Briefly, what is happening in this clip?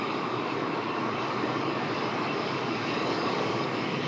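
Aircraft engines running loud and steady during a takeoff: an even rush of engine noise with a faint high whine over it.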